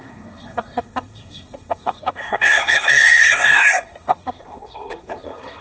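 A gamecock rooster crows once, a loud call of about a second and a half starting about two and a half seconds in. Softer clucking calls come before and after it, with short sharp clicks scattered throughout.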